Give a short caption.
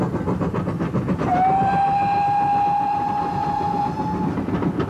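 GWR 6100-class large prairie tank engine No. 6106 working a passenger train, its exhaust beating rapidly and evenly.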